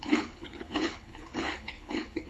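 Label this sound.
chewing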